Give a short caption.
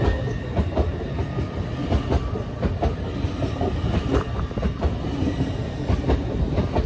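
LNER Azuma train rolling past close by, its wheels clicking and clattering over rail joints and points over a steady low rumble.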